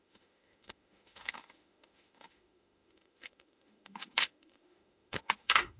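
Small metal and plastic parts clicking and rattling in the hands as a bolt and nut are fitted through a 3D-printed plastic pulley and gripped with a small metal tool. The taps are scattered, with a few sharper clicks about four and five and a half seconds in.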